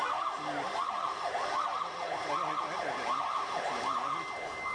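Several ambulance sirens wail together, overlapping, each rising and falling quickly, with men's voices faint underneath.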